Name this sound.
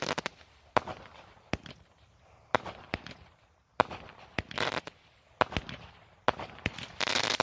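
fireworks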